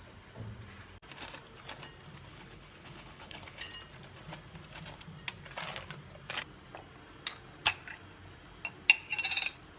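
Scattered light clicks and clinks of food prep on glassware: small pieces and utensils tapping glass bowls and jars. The loudest is a sharp, ringing clink about nine seconds in. A steady low hum runs underneath.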